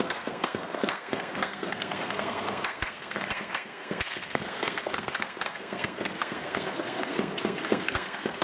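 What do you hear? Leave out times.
Heavy gunfire from automatic weapons firing tracer rounds.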